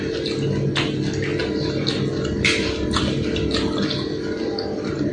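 Pani puri shells being dipped into a glass bowl of spiced water and lifted out: liquid sloshing and dripping, with a few sharp clicks, over a steady low hum.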